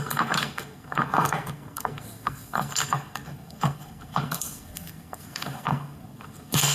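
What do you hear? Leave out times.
Locking fuel cap on a Triumph Thruxton R tank being installed with its key: a run of small irregular clicks and rattles as the key turns in the lock and the cap seats.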